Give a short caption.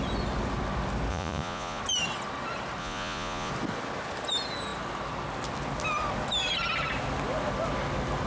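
Gulls calling as they flock to feed.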